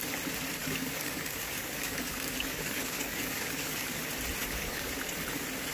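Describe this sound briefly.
Heavy rain mixed with hailstones falling on a garden.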